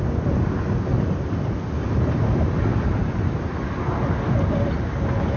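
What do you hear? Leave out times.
Outdoor field recording.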